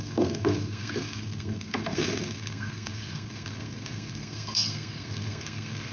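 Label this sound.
stirring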